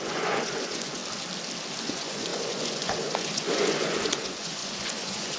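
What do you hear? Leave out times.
Small hail falling, a steady patter of many fine ticks.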